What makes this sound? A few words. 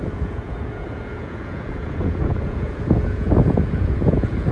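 jet airliner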